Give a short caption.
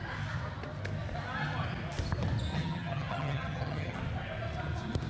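Rubber dodgeballs thudding off the floor and players, with short sneaker squeaks and unintelligible shouting from players, all echoing in a large gymnasium.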